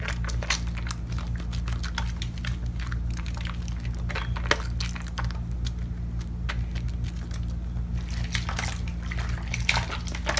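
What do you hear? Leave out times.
Wet hands lathering a Tone cocoa butter bar soap: irregular squishing and crackling of soap and foam, with small splashes of water, over a steady low hum.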